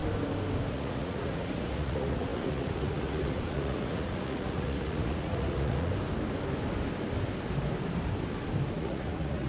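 Steady splashing of water from a large tiered indoor fountain cascading into its pool.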